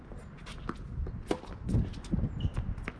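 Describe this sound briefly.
Tennis groundstroke rally on a hard court: sharp pops of racket strings striking the ball, ball bounces and shoe scuffs.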